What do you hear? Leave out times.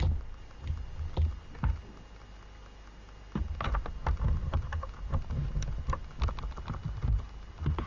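Handling noise of an SD card being plugged into a computer's card slot: rustling.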